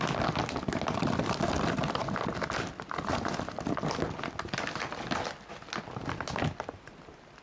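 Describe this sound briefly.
A thick foil snack bag crinkling and rustling as puffed corn snack balls are tipped out of it into a hand.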